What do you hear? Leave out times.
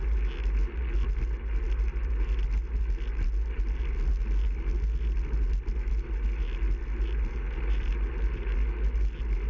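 Steady wind rush and buffeting on the microphone of a camera riding on a moving road bicycle, with the rumble of the tyres rolling on asphalt underneath.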